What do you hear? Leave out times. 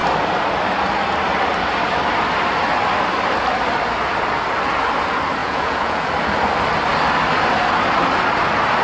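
Strong wind making a steady rushing roar that swells and eases a little.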